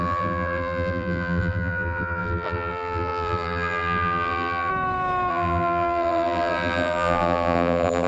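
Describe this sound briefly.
Fire truck siren: a falling tone.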